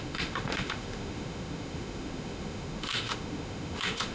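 Keystrokes on a computer keyboard: a quick few presses about half a second in, a couple of single presses around three and four seconds in, then fast typing starting right at the end.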